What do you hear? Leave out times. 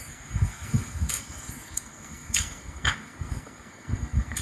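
Close-miked mouth sounds of a man eating Korean fish cake: irregular chewing and wet mouth noises, with scattered sharp clicks.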